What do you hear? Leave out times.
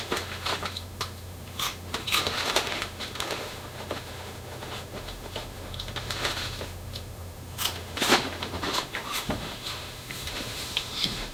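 Chip bag crinkling and chips crunching as someone eats from the bag: irregular crackles throughout, over a faint steady low hum.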